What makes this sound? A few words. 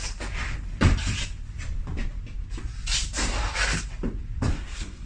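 hockey stick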